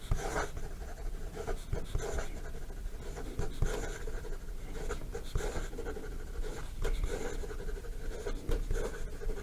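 Fountain pen with a 1.0 mm oblique stub nib scratching across notebook paper in quick, continuous cursive writing: an irregular run of short scratchy strokes.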